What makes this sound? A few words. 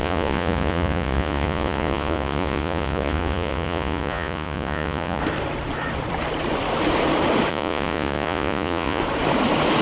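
sea waves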